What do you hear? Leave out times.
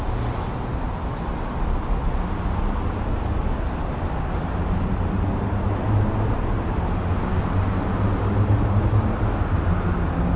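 Road traffic: a steady rumble of vehicles.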